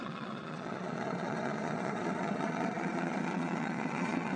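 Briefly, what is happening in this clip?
Steady engine-like running sound of a radio-controlled 1/8-scale airport crash tender model.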